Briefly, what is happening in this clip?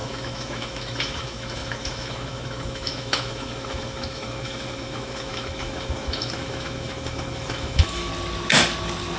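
A faint steady hum with a few light ticks.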